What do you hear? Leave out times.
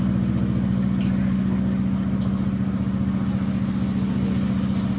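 Steady low mechanical hum under the faint hiss and crackle of battered potato slices deep-frying in a pot of oil.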